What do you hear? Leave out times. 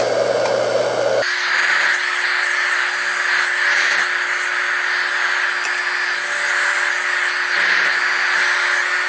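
Handheld hair dryer blowing steadily, drying wet alcohol ink on linen.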